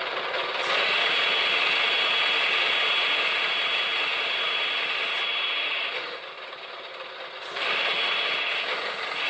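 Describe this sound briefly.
Hydraulic system of a scale RC MAN 8x8 truck running: a steady mechanical drone.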